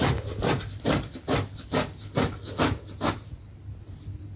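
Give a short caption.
A large kitchen knife chopping a heap of fresh green herbs on a metal tray.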